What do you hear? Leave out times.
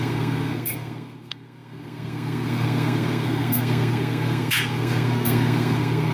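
A steady low machine-like hum with scattered light clicks.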